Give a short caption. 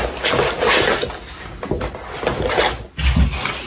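Rustling and scraping of things being handled and moved about, in a series of short, irregular bursts.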